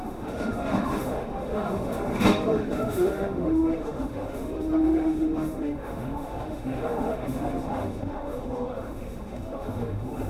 Mitte, Hannover, Deutschland - broyhanhaus (deele-stube)
broyhanhaus, kramerstr. 24, 30159 hannover
Hannover, Germany, 7 March 2015